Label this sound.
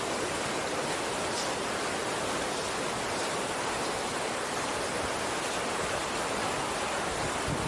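running water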